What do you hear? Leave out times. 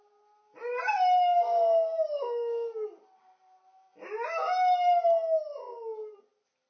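A German Shepherd–Collie mix dog howling like a wolf.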